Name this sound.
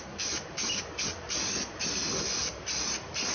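spray paint can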